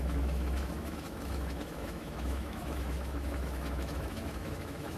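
Chicken adobo simmering in an electric wok, the sauce bubbling faintly over a steady low rumble.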